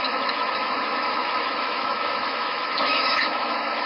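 Cockpit background noise of a DC-9 in flight, as picked up by the cockpit voice recorder: a steady rush of airflow and engine hum with faint steady tones running through it. About three seconds in there is a brief louder burst that ends in a knock.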